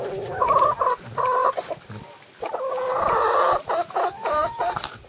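A farm animal calls in a series of short, pitched calls, about five of them, the longest lasting about a second from about two and a half seconds in.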